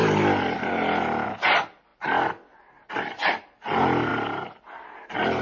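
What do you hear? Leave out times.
A large animal roaring and growling in a series of about seven low, rough calls.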